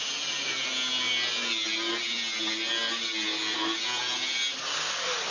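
Angle grinder with a thin cut-off disc cutting a steel plate: a steady, high, hissing grind with a faint motor whine under it.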